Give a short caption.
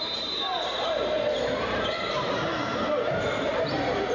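Basketball game sound in an echoing gym: a ball bouncing on the hardwood court amid the indistinct talk and calls of players and spectators.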